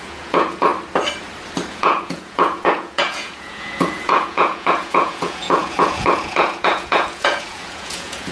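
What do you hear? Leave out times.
Meat cleaver chopping raw chicken into mince on a wooden chopping board.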